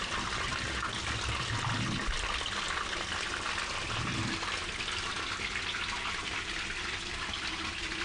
water well, Studenci, Maribor - concrete trough, second
Maribor, Slovenia